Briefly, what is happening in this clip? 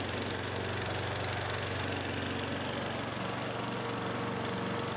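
Small lawn mower engine running steadily at an even speed.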